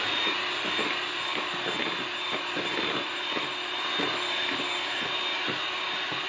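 Electric hand mixer running steadily with a high whine, its beaters whipping stiff meringue of egg whites, sugar and vinegar in a plastic bowl.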